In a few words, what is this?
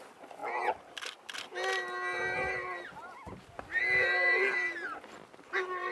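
warthog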